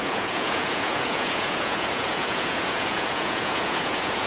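Steady, even din of chewing gum production machinery running on the factory floor, a dense hiss-like noise with no clear rhythm.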